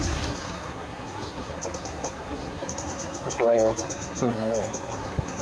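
Insects chirping in quick, faint, high-pitched pulses, with a short pitched vocal sound about three and a half seconds in and a weaker one a second later.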